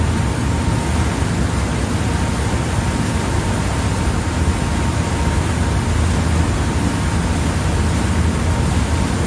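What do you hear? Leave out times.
A ferry's engine running steadily under way: a constant low drone with a faint steady whine above it, mixed with the rush of water along the hull.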